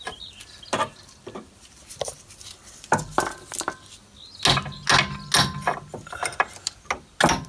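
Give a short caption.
Ratchet tool working a seized pinch bolt on a car's front hub knuckle.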